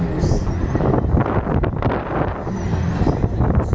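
Huss Break Dance 1 fairground ride spinning, heard from on board a car: a steady, loud rumble of the ride in motion mixed with wind rushing over the microphone.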